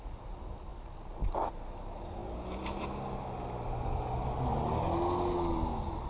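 Low rumble of a BMX bike rolling on wet asphalt, with one sharp knock about a second in. From about halfway a motor vehicle's engine grows louder and passes, its pitch bending.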